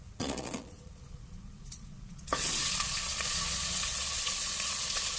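Rice going into hot ghee in a metal pot. A short rustle as the first handful drops in about half a second in, then a steady loud sizzle from about two and a half seconds in as the bulk of the rice hits the fat.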